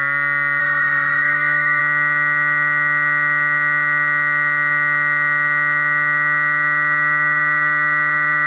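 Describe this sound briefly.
RC flying wing's motor and propeller running in flight, a steady hum heard from the onboard camera.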